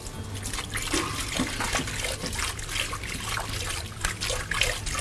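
Water running from a kitchen tap into a sink, with small clicks and knocks of things being handled under it.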